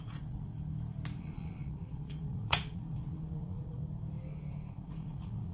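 A few short, light clicks and taps of hands handling card stock and a glue dot on a tabletop, the sharpest a little before halfway, over a steady low hum.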